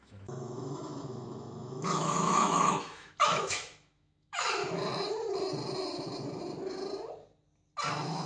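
Dogs growling in long, drawn-out snarling bouts, with a short sharp bark about three seconds in. The later bouts are a Chihuahua snarling with bared teeth, an angry reaction to a raised middle finger.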